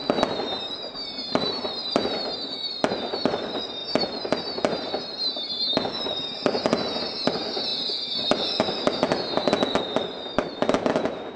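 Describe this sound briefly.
Fireworks display: a rapid barrage of bangs and crackling shell bursts, with a high falling tone repeating over and over above them.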